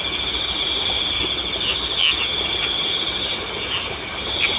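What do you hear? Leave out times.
Night chorus of crickets trilling steadily at two high pitches, with frogs giving scattered short chirps.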